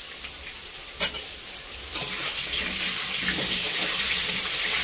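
Potato chunks frying in hot oil in an aluminium kadai: a steady sizzle that grows louder about two seconds in as they are turned with a spatula. One sharp knock on the pan comes about a second in.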